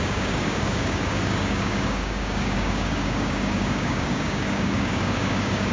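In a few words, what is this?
factory machinery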